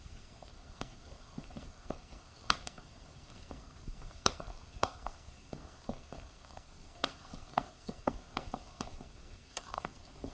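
Metal spoon stirring a thick, lumpy batter of cornbread mix, creamed corn and diced ham in a glass mixing bowl: faint, irregular clicks and knocks of the spoon against the glass, with soft wet mixing sounds.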